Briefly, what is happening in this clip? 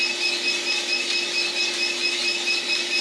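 A 1 kg Mill City coffee roaster running mid-roast.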